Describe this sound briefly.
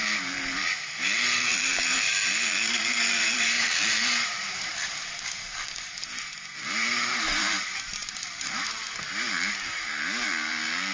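Motocross bike engine heard through a camera mounted on the bike itself, revving hard and easing off again and again as the rider accelerates out of corners and shuts off for the next ones.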